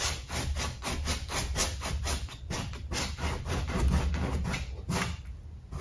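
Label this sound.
paintbrush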